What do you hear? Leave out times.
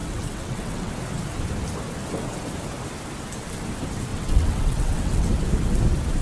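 Steady rain with low rolling thunder that swells up several times.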